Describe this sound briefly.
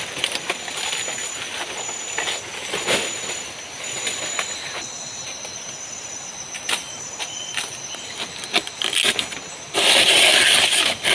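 Dry palm-leaf thatch panels rustling and crackling as they are handled and tied onto a shelter roof, with scattered sharp clicks and snaps.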